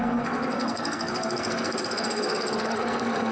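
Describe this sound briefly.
Bridgeport vertical milling machine running, with an end mill cutting along the side of a metal locomotive crosshead held in the vise.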